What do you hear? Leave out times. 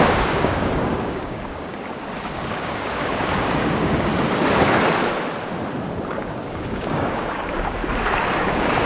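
Sea waves washing in.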